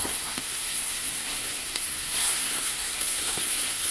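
Coconut oil sizzling steadily in a frying pan on a low flame as stuffed bread pockets are shallow-fried, with scattered small crackles.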